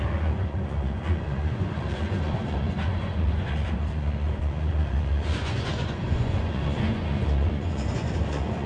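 Freight cars (covered hoppers and tank cars) rolling past: a steady low rumble of steel wheels on rail, with scattered clicks as the wheels cross rail joints.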